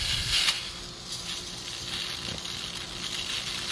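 Small Orbeez gel beads pouring out of a plastic jar into a plastic funnel, a steady pattering hiss that is strongest in the first second.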